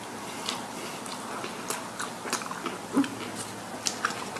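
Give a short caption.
A person chewing a mouthful of a wrap close to the microphone: soft, irregular wet clicks and smacks of the mouth, a few of them louder.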